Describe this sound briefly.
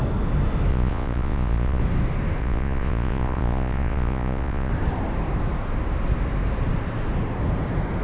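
A car driving on the road: steady road and engine noise, heaviest in the low end.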